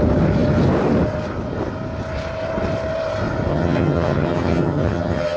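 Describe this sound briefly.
Drone carrying a full payload flying: its propeller drone holds one steady pitch, with wind rumbling on the microphone underneath.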